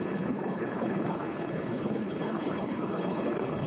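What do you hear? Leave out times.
Helicopter turbine whine and rotor noise, steady and loud, heard from inside the cabin as the helicopter descends to land.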